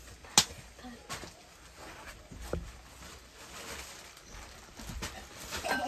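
Scattered clicks and knocks of metal kettles and a cooking pot being handled, with one sharp knock about half a second in.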